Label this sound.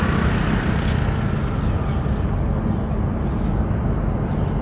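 ambient noise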